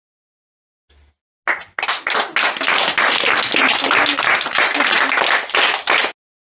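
A group of children clapping in applause, starting about one and a half seconds in and cutting off suddenly about a second before the end.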